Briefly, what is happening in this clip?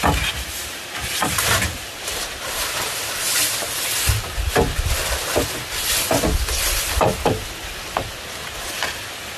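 Irregular hollow knocks and clatter of bamboo poles being lifted and set across a bamboo frame.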